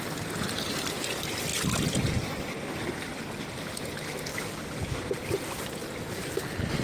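Sea water lapping and washing against a concrete seawall, a steady wash with a few small knocks and clicks over it, the loudest a short bump about one and a half seconds in.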